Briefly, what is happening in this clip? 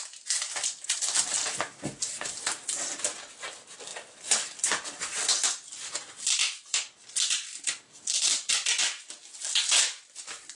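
A cardboard mailer being cut and torn open by hand: a quick, irregular run of scraping, ripping rasps of cardboard and packing tape.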